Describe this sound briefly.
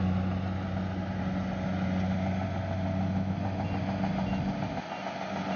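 Kubota DC-70 Plus combine harvester running steadily while cutting and threshing rice: a loud, steady engine hum over dense machinery noise.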